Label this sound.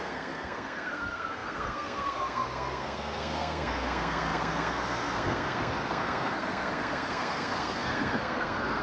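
siren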